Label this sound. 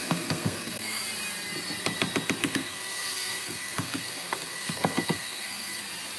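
hammer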